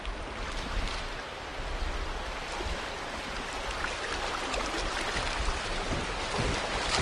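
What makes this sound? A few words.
river water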